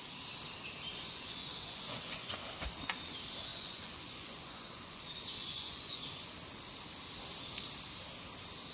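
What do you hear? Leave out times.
Steady, high-pitched insect chorus in dense forest.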